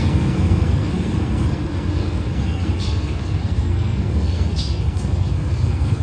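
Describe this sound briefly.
Steady low engine rumble with a few short bird chirps.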